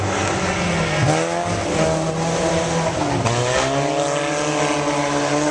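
Several dirt-track race car engines running hard together, loud throughout. Their pitch dips and climbs again twice, about a second in and again about three and a half seconds in.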